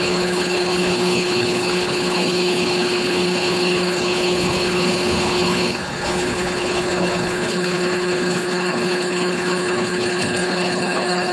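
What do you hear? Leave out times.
Metal lathe running steadily.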